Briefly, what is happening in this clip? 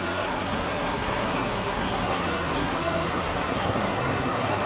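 Diesel locomotives idling, a steady low engine rumble that grows gradually louder.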